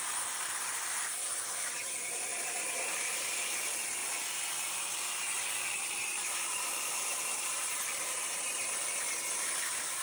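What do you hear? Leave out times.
CNC plasma cutter cutting sheet metal.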